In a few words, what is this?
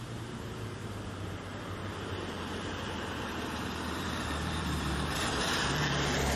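car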